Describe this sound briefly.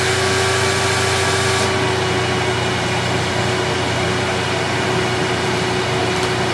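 Sanitaire SC5815A commercial wide-track upright vacuum cleaner running steadily on carpet: a constant motor whine over a low hum.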